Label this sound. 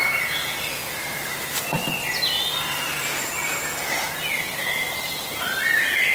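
birds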